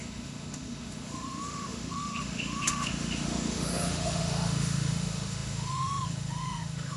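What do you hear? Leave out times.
Birds calling: short arched whistled notes, often in twos or threes, with a couple of quick chirping trills, over a steady low background rumble.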